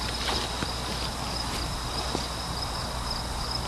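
Crickets in the surrounding field keep up a steady high trill. A single sharp click sounds just after the start.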